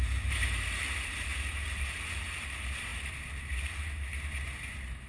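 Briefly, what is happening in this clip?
Car driving along a road, heard from a hood-mounted camera.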